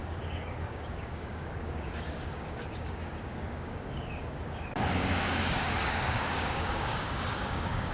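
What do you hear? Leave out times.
Outdoor ambience: a steady low rumble with faint, scattered high chirps of small birds.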